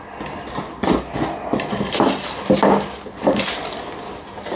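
Handling noise from a thin rigid plastic lid being lifted off a wooden board and moved about: several separate sharp clatters and knocks, the loudest near the middle.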